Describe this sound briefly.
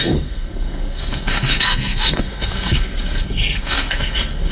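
A young French bulldog puppy whimpering.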